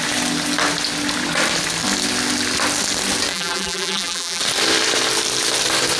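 Boiled chicken pieces sizzling in hot oil with fried onions in a frying pan as they are added one by one, with a few sharp knocks as pieces land. The sizzle grows louder about halfway through.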